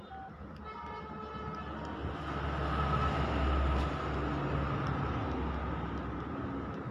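A motor vehicle passing by: a low engine and road rumble that swells to its loudest about halfway through, then slowly eases off. Before it builds, a few short keypad beeps sound from the phone as the keys are pressed.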